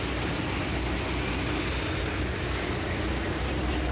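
Steady outdoor background noise: an even hiss over a low rumble, with no distinct events.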